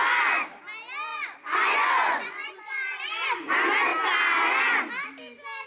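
A group of schoolchildren chanting short phrases together, likely Telugu phrases being practised, in loud unison bursts about every two seconds, with quieter voices in the gaps between.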